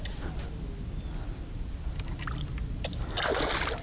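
A hooked bass splashing at the water's surface beside the kayak about three and a half seconds in, after a few faint ticks and light water sounds.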